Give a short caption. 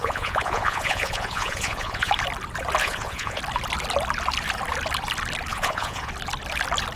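Bamboo water fountain: a steady stream of water trickling and splashing without a break.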